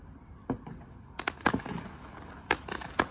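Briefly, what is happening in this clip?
Fireworks going off: a run of sharp bangs.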